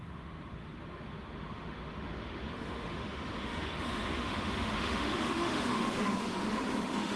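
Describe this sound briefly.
Tobu 100 series Spacia electric limited express train passing.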